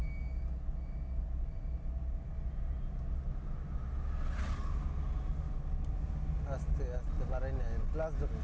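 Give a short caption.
A car's engine and road noise heard from inside the cabin while driving slowly in town traffic: a loud, steady low rumble.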